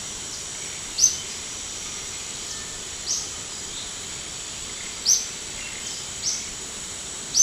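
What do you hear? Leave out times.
Outdoor wildlife ambience.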